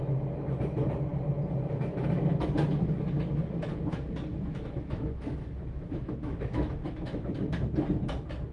Qidu Dist., Keelung City - In the train compartment joint passage
In the train compartment joint passage, Traffic sound
Binaural recordings, Sony PCM D100+ Soundman OKM II